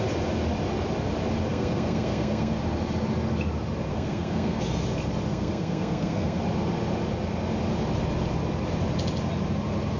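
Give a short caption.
The Cummins ISL diesel engine of a NABI 416.15 transit bus running, heard from the rear seats as a steady low rumble.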